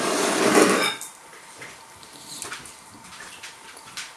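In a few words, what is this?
bowl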